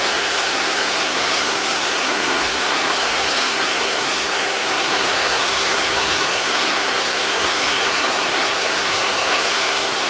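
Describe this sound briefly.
Battery of stage firework fountains arranged in a ring, spraying sparks with a steady, even hiss.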